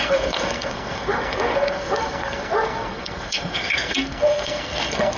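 A few sharp metal clicks and knocks as the winch's control rod is worked, the loudest about three and a half seconds in. Short rising squeaks repeat about twice a second through the first half.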